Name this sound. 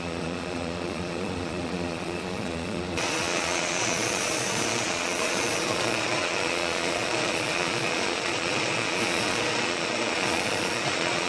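grinding machine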